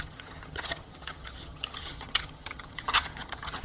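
A plastic eraser packet being handled, giving irregular light clicks and crinkles of thin plastic wrapping.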